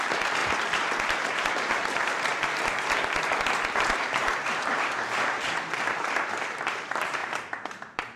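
Audience applauding: dense, loud clapping that dies away near the end.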